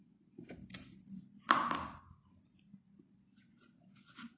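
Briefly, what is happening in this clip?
Close-miked crunching of a stick of chalk being bitten and chewed.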